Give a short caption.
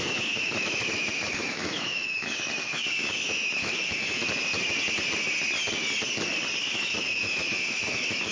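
Loud daytime fireworks battery going off: a dense, continuous rattle of bangs.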